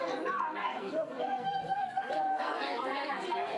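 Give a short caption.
Many people talking loudly over one another in a room.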